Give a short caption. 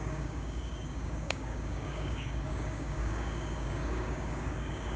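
Steady outdoor night ambience: an even rushing noise over a low rumble.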